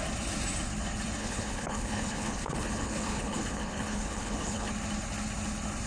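Diesel-electric locomotive idling some distance off, a steady low hum, with two short sharp knocks about one and a half and two and a half seconds in.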